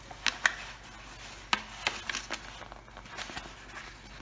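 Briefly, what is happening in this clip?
Paper cover being peeled off the sticky adhesive of a diamond painting canvas and the stiff canvas being handled: quiet rustling with scattered sharp crinkles and crackles.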